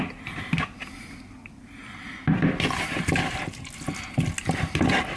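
Raw chicken wings being squished and tossed by hand in juice and seasoning in a plastic bowl: wet squelching and slapping, sparse at first and busy from about halfway through.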